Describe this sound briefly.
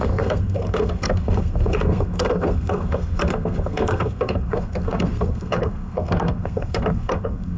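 Hand ratchet wrench clicking rapidly as it runs a long bolt of a new truck door hinge into the body.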